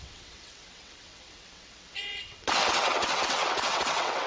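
A shot timer's short start beep, then half a second later a Smith & Wesson Sigma semi-automatic pistol fired in a fast string of paired shots over about a second and a half, a double-tap drill of two shots on each of three targets, the last reports trailing off.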